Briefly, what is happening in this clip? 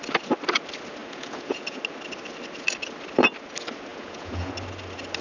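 Scattered sharp metallic clicks and clinks at uneven intervals, a few louder knocks among them: small footpeg cleats and a 2.5 mm T-handle hex key being handled and worked against a billet footpeg as the cleats are screwed in one by one.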